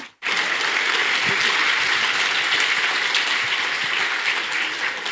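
Audience applauding, starting about half a second in and easing off slightly toward the end.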